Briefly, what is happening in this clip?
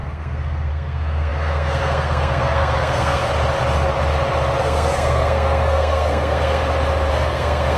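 Norfolk Southern SD80MAC diesel-electric locomotive with its 20-cylinder EMD engine running under power and growing louder as it approaches with a westbound autorack train.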